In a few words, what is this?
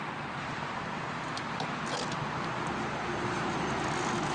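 car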